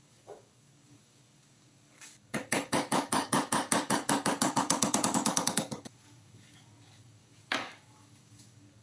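A rapid run of sharp tool strikes on metal, about ten a second and speeding up, lasting some three and a half seconds. A single knock follows about two seconds later.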